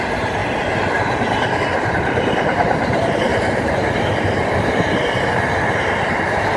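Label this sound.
freight train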